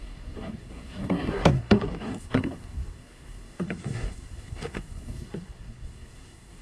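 Knocks, bumps and scraping on a plastic fishing kayak's hull and fittings as a pole and gear are handled aboard, with a cluster of sharp knocks about one and a half to two and a half seconds in.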